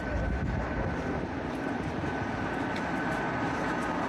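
City street traffic noise: a car driving along the road, heard as a steady rumble and hiss that is a little louder in the first second, with a faint steady high tone throughout.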